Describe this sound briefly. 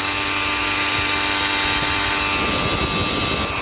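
Motorized bicycle's small engine running steadily at cruising speed, holding one pitch.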